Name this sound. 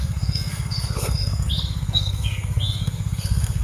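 birds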